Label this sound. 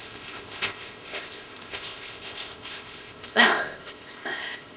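room tone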